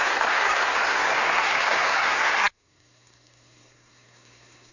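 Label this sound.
applause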